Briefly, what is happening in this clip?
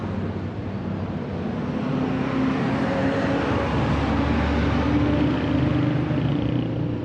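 City street traffic.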